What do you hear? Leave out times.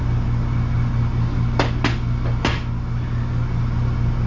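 Steady low mechanical hum.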